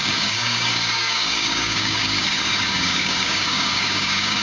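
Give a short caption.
Angle grinder cutting metal in a car's front wheel well, throwing sparks. A few short, broken bursts come first.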